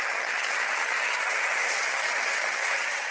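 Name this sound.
applause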